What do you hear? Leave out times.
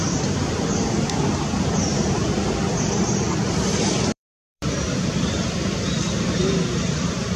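Steady outdoor background noise, an even hiss over a low hum.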